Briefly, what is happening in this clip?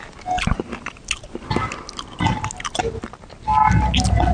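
Close-miked chewing and biting of a man eating naan bread: many short mouth clicks and crunches, faint overall.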